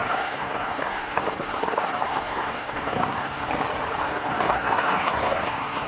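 Water running steadily over rocks, an even rushing noise with no break.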